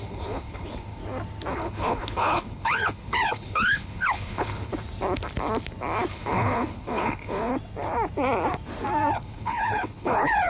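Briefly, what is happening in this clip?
Five-day-old Labrador retriever puppies squeaking and whimpering while they nurse.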